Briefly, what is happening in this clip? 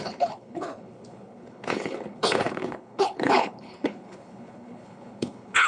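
A baby laughing and giggling in short bursts, ending in a high-pitched squeal, with a spring door stop being flicked so it buzzes and twangs.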